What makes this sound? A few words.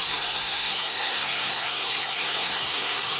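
angle grinder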